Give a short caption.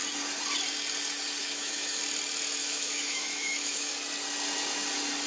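Belt sander grinding a cast metal knife guard with a steady hum.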